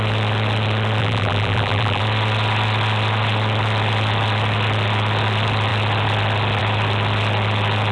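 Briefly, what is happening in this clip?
Motor scooter's engine running steadily at cruising speed: a constant low drone with an even rushing noise over it.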